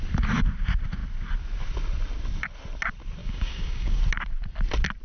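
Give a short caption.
Snowboards sliding and scraping over packed snow at speed, a continuous hiss with a low rumble and scattered sharp knocks.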